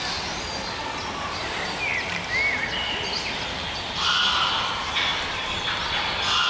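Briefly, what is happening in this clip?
Songbirds chirping and singing throughout, many short high calls overlapping, over a steady low background rumble.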